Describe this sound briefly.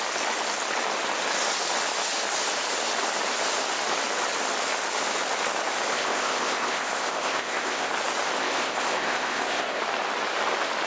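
Wet ground chilli and garlic paste sizzling in hot coconut oil in a clay pan as it is stirred with a spoon. The sizzle is steady and loud.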